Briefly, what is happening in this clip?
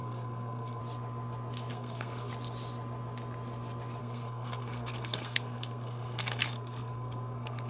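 Hands sliding paper gaskets and a plastic parts bag across a sheet of paper: soft rustling.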